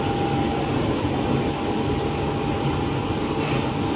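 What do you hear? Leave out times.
Steady whirring room noise, like a running fan.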